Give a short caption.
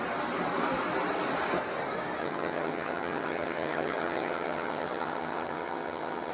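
Matka anar, a pot-shaped flower-pot fountain firework, burning.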